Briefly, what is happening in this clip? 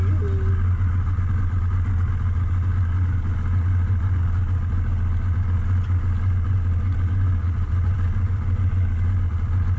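Outboard motor idling steadily: a constant low hum that neither rises nor falls.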